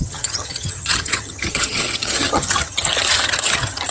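Plastic mailer bag crinkling and rustling as it is handled, with a few scattered light knocks.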